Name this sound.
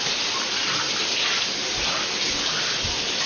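water tap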